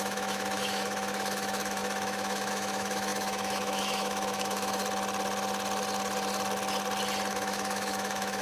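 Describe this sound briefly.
Film projector running steadily: a constant mechanical whir with a steady hum underneath.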